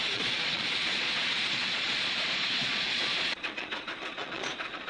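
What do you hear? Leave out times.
Workshop machinery noise.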